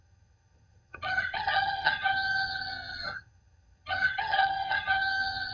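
A recorded rooster crowing, played back twice by a wooden farm-animal sound puzzle. The first crow starts about a second in and the second about four seconds in; each lasts about two seconds and stops abruptly.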